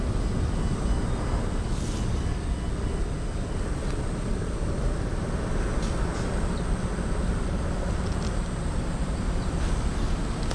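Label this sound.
cat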